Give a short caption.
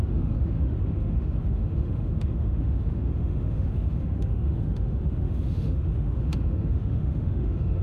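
Steady low rumble of cabin noise inside an Airbus A350-900 airliner during landing.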